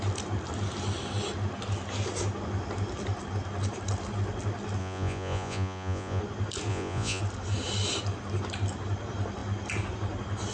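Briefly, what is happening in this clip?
A person eating rice with his fingers close to the microphone: wet chewing and lip smacks with sharp clicks now and then.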